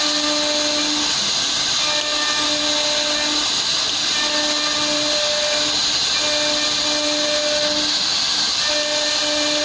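1325 wood CNC router carving a board: the high-speed spindle and bit cutting with a steady, loud high hiss, over a pitched hum that starts and stops every second or so as the head moves along the carving path.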